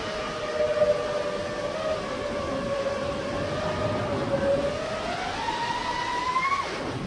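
Brushless motors of a 5-inch FPV quadcopter whining, heard from its onboard action camera with rushing air noise. The pitch holds steady, climbs over the last couple of seconds as throttle is added, then drops away shortly before the end.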